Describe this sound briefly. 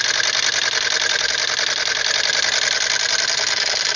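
Small homemade tin-can Stirling engine running steadily.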